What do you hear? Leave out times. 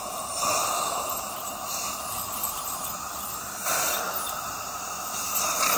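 Dental suction hissing at the patient's mouth during dental work.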